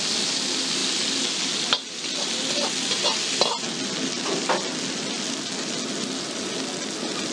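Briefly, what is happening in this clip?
Stir-frying in a wok: a steel ladle repeatedly scrapes and clinks against the wok over the steady sound of a high-output gas wok burner, with food frying.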